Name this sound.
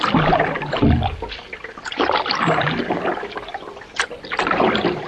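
canoe paddle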